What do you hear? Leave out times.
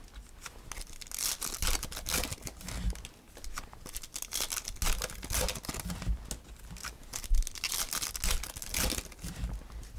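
Foil wrappers of 2016 Panini Contenders Football card packs being torn open one after another and crinkled.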